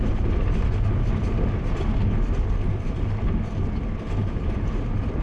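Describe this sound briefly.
Wind and road noise picked up by a bicycle-mounted GoPro's microphone while riding on asphalt.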